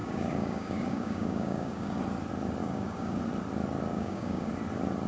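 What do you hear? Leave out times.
Ragdoll cat purring steadily while being stroked on the head, a soft, even rumble of contentment.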